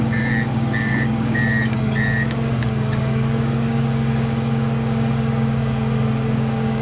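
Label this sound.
excavator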